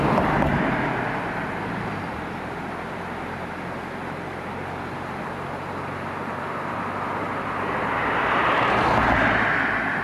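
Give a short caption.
Road traffic crossing a bridge.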